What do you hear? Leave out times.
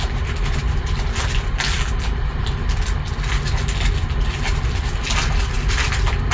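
Foil wrapper of a 2020 Panini XR football card pack crinkling and crackling in irregular rustles as gloved hands tear it open and crumple it, over a steady low hum.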